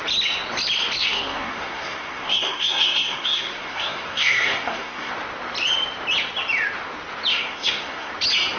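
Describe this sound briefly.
Javan myna (jalak kebo) chattering.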